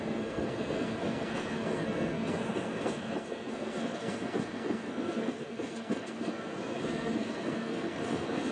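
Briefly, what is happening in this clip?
Freight train cars rolling past close by: a steady rumble of steel wheels on rail, with runs of clickety-clack as wheelsets cross the rail joints, from a mixed train of covered hoppers, tank cars and intermodal well cars.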